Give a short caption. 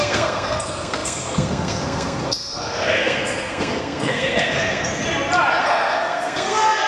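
Futsal players shouting to one another, the voices echoing in a large sports hall, with the thuds of the ball being kicked and bouncing on the wooden floor.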